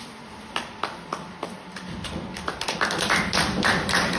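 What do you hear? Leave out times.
Audience clapping.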